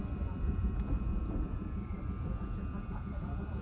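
Steady low hum of a stationary Iyo Railway electric train's onboard equipment while it waits at the platform, with a faint steady whine over it. Two light clicks come about a second in and near the end.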